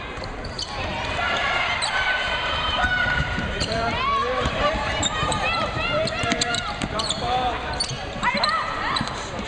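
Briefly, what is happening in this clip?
Live court sound from a basketball game: a ball dribbled on a hardwood floor, with sneakers squeaking and players' voices throughout, in a steady mix.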